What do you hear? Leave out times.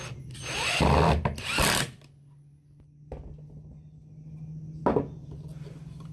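Ryobi cordless impact driver driving a screw into a wooden planter box in two short runs.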